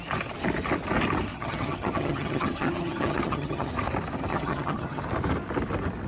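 Plastic wheels of a child's ride-on toy car crunching and rattling over loose gravel as it is towed along, with footsteps crunching on the gravel.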